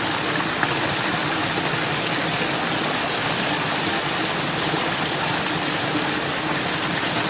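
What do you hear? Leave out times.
Small mountain brook spilling in a thin sheet over a stone ledge and splashing into a shallow pool, a steady, unbroken babbling of running water.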